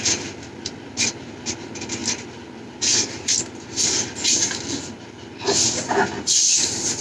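A sheet of origami paper being folded and creased by hand: scattered short rustles and crinkles as it is bent over and pressed along the fold, with a louder rustle about six seconds in.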